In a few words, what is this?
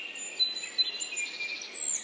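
engine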